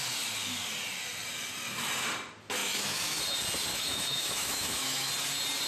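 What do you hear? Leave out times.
Small handheld electric circular saw cutting through a plywood sheet, its motor running with a steady high whine.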